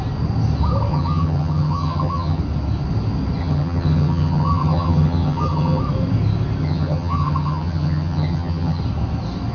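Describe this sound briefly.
A bird calling over and over.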